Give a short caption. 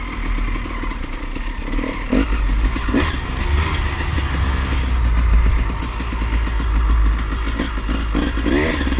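Off-road vehicle engine revving up and down over rough trail.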